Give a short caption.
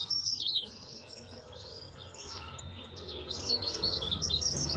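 Cikrak daun (mountain leaf warbler) singing in its cage: loud, shrill, rapid high-pitched trilled phrases.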